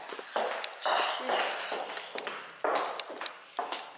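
Footsteps and rustling of clothing against the microphone, with a few sharp knocks.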